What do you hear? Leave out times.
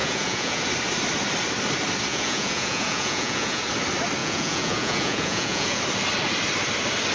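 Crowd noise: many people talking over one another in a jostling throng, over a steady loud roar.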